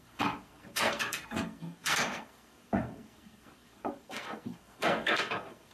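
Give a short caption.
Washing machine tub and its suspension springs being handled and worked free of the metal cabinet: a series of irregular clunks, knocks and scrapes of hard plastic and metal, with short quiet gaps between them.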